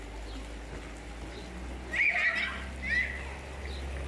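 Short, high-pitched shrieks of voices at play, one burst about two seconds in and a shorter one about a second later, over a low steady hum.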